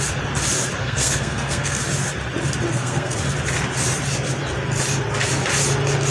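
Brown kraft paper rustling and sliding faintly as it is folded and creased by hand, with a few soft ticks near the end, over a low steady hum.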